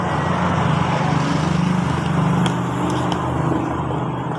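Steady low engine noise of a motor vehicle running close by, swelling slightly in the middle, with a few light metal clinks of a spoon and fork on a plate.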